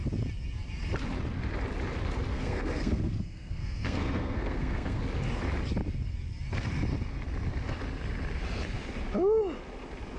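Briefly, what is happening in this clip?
Mountain bike descending a dirt flow trail: wind buffeting the action camera's microphone over the rumble of tyres on the packed gravel and the rattle of the bike.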